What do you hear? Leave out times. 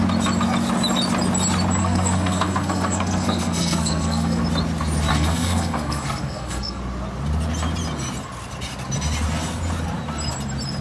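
Bulldozer's diesel engine working under changing load, its pitch stepping up and down, with scattered metallic clanks and rattles over it.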